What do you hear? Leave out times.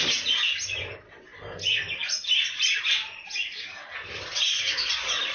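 A large flock of budgerigars chattering and chirping without pause, with wings flapping as birds fly between perches.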